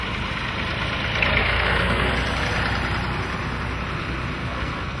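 Farm tractor engines running as tractors drive past one after another, louder for a second or two in the middle as one passes close.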